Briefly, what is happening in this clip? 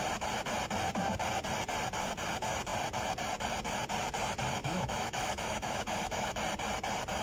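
Spirit box (ghost box) radio sweeping through stations: a steady hiss of static chopped into rapid, even pulses, with a few brief tones breaking through now and then.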